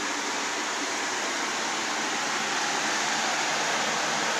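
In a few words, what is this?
noise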